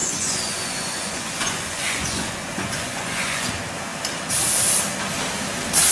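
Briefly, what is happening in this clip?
Tissue paper converting machine running steadily.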